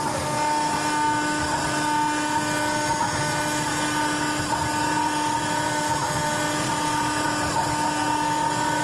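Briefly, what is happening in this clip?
CNC stone engraving machine's spindle running with a steady high whine while its bit carves into stone, over a rough grinding noise from the cut.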